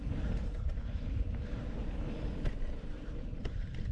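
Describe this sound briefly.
Mountain bike descending a dirt trail: knobby tyres rumbling over the dirt and wind rushing on the microphone, with frequent small clicks and rattles from the bike.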